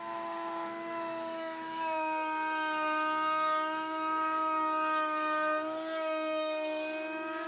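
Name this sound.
router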